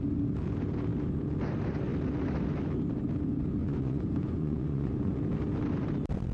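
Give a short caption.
Off-road motorcycle engine running at a steady pitch.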